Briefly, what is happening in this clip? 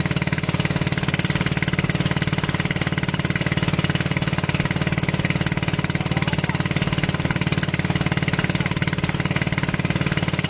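Tow boat's engine running steadily at speed, a loud, even hum.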